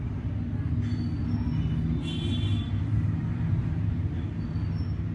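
A steady low hum with several held low tones, like a machine or an appliance running.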